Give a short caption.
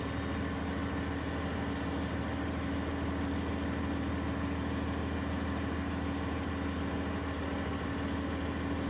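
A 1999 NovaBus RTS transit bus's Cummins ISC straight-six diesel, heard from on board, idling steadily at an even pitch.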